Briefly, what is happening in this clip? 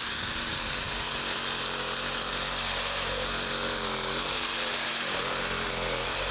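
Reciprocating saw running steadily as its blade cuts through a pumpkin's stem and rind.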